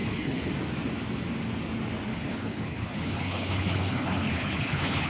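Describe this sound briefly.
Diesel engines of heavy earthmoving machinery, a crawler bulldozer among them, running steadily with a continuous mechanical rumble.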